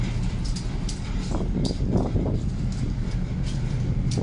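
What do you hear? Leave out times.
Steady low drone of a container ship under way, its engines and machinery running, mixed with wind and the wash of the sea. Faint irregular ticks of footsteps on the steel deck sound over it.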